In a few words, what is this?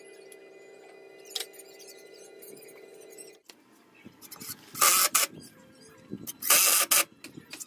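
cordless drill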